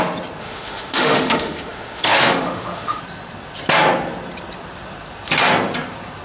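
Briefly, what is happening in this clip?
Short wooden sticks being stacked into a gas-stove oven, clattering against each other and the oven's metal rack in a series of irregular knocks.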